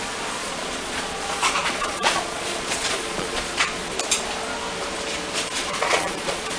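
Light handling sounds of paper towels and tableware on a table: scattered small clicks, taps and short rustles between about a second and a half and six and a half seconds in, over a faint steady hum.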